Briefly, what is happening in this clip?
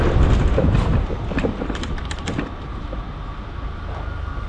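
Ride noise from a camera on a moving bicycle.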